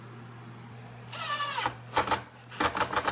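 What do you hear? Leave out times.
Cordless drill/driver run in about ten short bursts, drilling pilot holes with a self-centering Vix bit and driving screws to fasten aluminum T-track into a plywood sled. The motor winds up and down with each burst.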